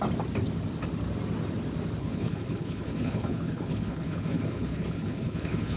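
An engine running steadily at a concrete pour, with a few short knocks and a brief scrape from the workers' tools.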